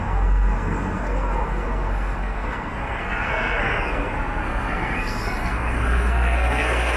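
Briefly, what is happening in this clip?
Road traffic passing along a street.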